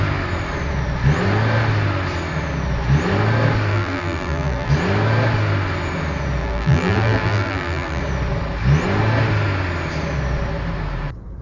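2023 Mercedes-Benz C 300's 2.0-litre turbocharged four-cylinder, heard at the tailpipes, revved up and let fall back about every two seconds, six times, with a high whistle rising and falling with each rev. About eleven and a half seconds in, the sound cuts to a much quieter low hum.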